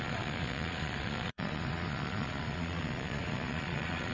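A large engine running steadily, a constant low rumble with a faint hum. It drops out for an instant about one and a half seconds in.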